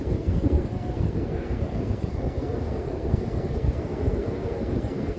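Wind buffeting a phone's microphone, a gusting low rumble that rises and falls unevenly.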